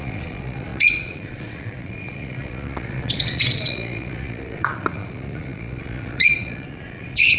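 Rosy-faced lovebirds calling with short, shrill chirps: one about half a second in, a quick run of several around three seconds in, and two more near the end, with a couple of faint clicks between.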